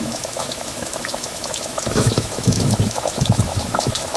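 Celery and chicken stew bubbling as it simmers in a stainless steel pot, a patter of small pops with louder, deeper bubbling from about halfway through.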